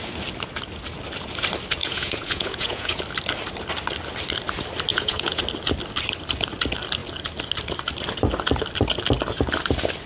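A dog eating wet food from a stainless steel tray: rapid wet lapping, licking and chewing clicks. A few heavier knocks come a little past the middle.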